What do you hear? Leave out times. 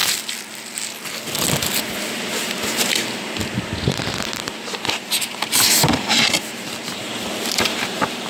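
Plastic shrink-wrap crinkling and tearing in irregular bursts as it is pulled off a book.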